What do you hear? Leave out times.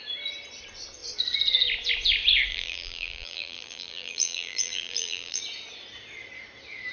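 Garden songbirds singing: scattered chirps and twitters.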